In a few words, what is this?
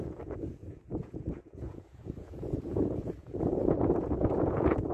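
wind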